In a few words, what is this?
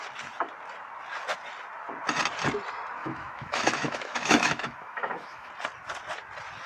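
roofing underfelt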